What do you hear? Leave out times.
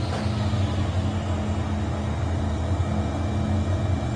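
SawStop table saw ripping the rough edge off an oak board, the blade cutting steadily.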